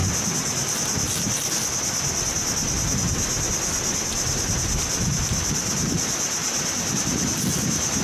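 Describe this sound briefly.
Steady high-pitched insect chorus of crickets or cicadas, with irregular low rustling and a few faint ticks as a palm frond is handled and split with a bolo knife.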